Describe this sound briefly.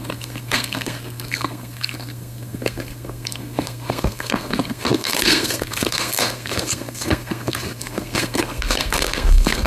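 Siberian husky chewing a large, thin, dry flat treat: irregular crackly crunching and biting.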